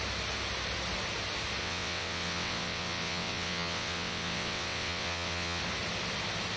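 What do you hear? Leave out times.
Steady rushing of running water at an even level throughout, with a faint steady hum underneath.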